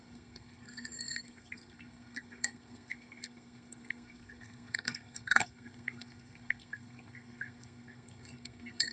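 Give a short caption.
A cat eating dry kibble from a ceramic saucer: irregular small crunches and clicks as it chews and picks up pieces, with a few sharper clicks of kibble and teeth against the dish, over a faint steady hum.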